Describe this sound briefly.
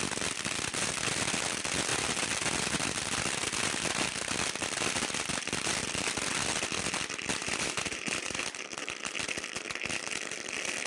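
Brothers Coliseum 500-gram fountain firework burning on the ground: a dense, continuous crackle and hiss of sparks.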